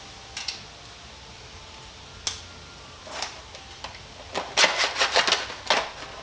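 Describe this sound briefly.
Irregular bursts of crackling and clicking from hands working a brass air-hose fitting and a roll of Teflon tape, the tape being pulled off and wrapped around the fitting's pipe thread.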